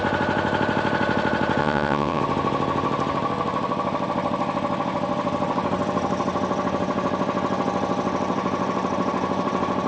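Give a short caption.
Compressed air hissing out of an Adachi air compressor's tank through its opened valve as the pressure drops.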